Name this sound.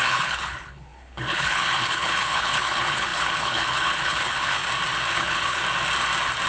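blender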